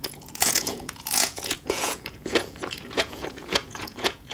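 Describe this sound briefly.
Close-miked mouth chewing a mouthful of sea grapes and raw red shrimp.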